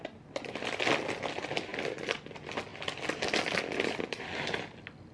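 Snack packaging being handled, crinkling and rustling in dense crackles that start about half a second in and die down near the end.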